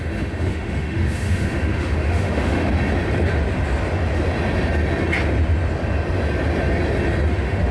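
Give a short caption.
Freight cars of a CSX mixed freight rolling past close by: a steady rumble and clatter of steel wheels on rail, with faint wheel squeal on the curve.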